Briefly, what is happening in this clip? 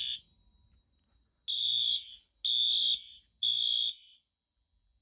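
Fire alarm horns sounding in the temporal-3 pattern.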